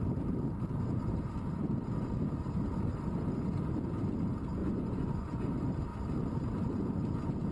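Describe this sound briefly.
Steady wind buffeting and road rumble on a handlebar-mounted GoPro Hero 2 as a bicycle rides along a paved road. A faint steady whine runs through it.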